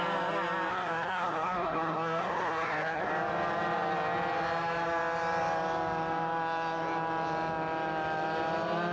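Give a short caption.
Several go-kart engines running at race speed together. Their pitch rises and falls over and over as the karts accelerate and ease off around the track.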